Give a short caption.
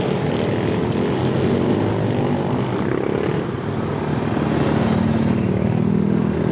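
Street traffic, mostly motorcycles, running past in a steady wash of engine and road noise.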